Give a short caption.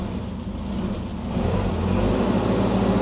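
Propane forklift engine cold-started after sitting for months.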